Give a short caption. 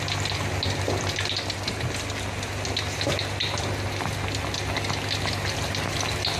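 Batter-coated kepok banana fritters frying in hot oil in a steel wok, sizzling with a dense, continuous crackle of small pops.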